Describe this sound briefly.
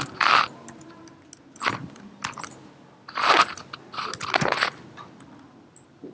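Computer keyboard typing in short irregular bursts of keystrokes.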